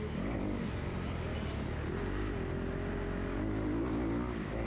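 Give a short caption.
2020 Kawasaki KX250 four-stroke single-cylinder motocross engine under hard throttle, revving up and chopping off again and again between jumps and turns.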